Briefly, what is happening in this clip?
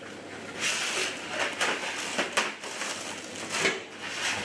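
Kitchen clatter of metal baking trays, an oven door and pans being handled: a steady run of irregular knocks, clanks and scrapes.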